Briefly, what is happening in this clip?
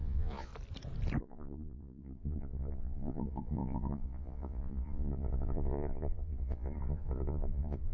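Wind and water noise at the lake surface.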